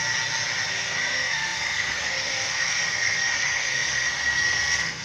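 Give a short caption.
Angle grinder cutting through steel rebar: a steady high motor whine over a rasping grinding hiss.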